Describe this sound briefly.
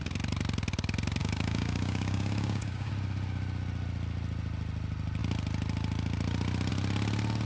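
Kawasaki W800 Street's air-cooled parallel-twin engine running on the move. Its pitch rises and drops several times as the throttle and gears change, under a hiss that comes and goes.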